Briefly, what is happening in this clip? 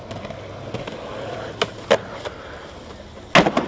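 Skateboard on concrete: wheels rolling with a low rumble and several sharp cracks of the board hitting the ground.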